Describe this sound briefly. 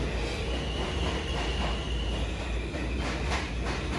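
New York City R160 subway train pulling into the station and slowing to a stop: a loud low rumble with rapid clacks of the wheels over the rail, and long steady high-pitched squeals that step from one pitch to another.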